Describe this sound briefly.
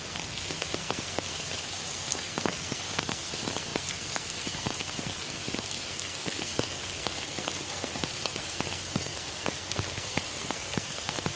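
Heavy rain falling steadily, with many drops striking the fabric of an umbrella held overhead as a dense stream of small taps.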